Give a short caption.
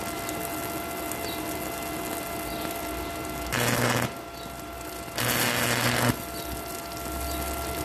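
Stick (shielded metal arc) welding.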